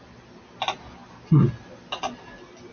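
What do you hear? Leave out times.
Computer mouse clicking.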